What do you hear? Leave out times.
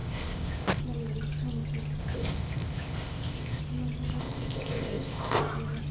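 Steady low hum of aquarium equipment with water trickling and dripping in the tank.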